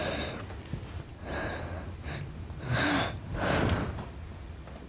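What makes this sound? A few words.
breathing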